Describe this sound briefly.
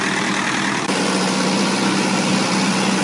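Mahindra farm tractor's diesel engine running steadily, its note changing abruptly a few times.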